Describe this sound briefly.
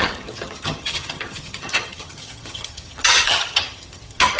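Fire burning in a cast-iron wood stove.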